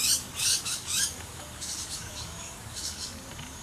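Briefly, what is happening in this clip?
Close-up eating sounds: a person sucking and chewing on salty crab.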